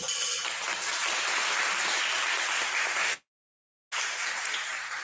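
Audience applauding, a loud, dense clatter of clapping. About three and a half seconds in it cuts to silence for under a second, a dropout in the live stream's audio, then carries on a little softer.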